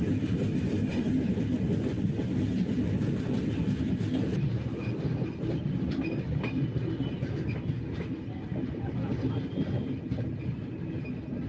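Passenger train coaches running on the rails, heard from the open doorway: a steady loud wheel rumble with the clickety-clack of the rails, easing off somewhat toward the end.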